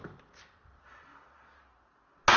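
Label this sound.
rifle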